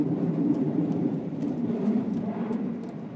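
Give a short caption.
Passenger train running along the track, heard from inside the car: a steady rumble of wheels and running gear with faint scattered ticks.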